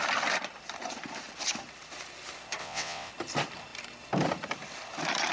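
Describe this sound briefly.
Plastic trash bags rustling and crackling as they are rummaged through and items are pulled out.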